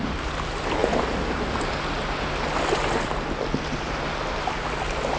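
Sea washing against shore rocks: a steady rush of surf, with a low steady hum beneath it and a few faint clicks.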